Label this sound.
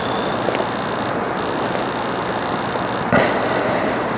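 outdoor ambience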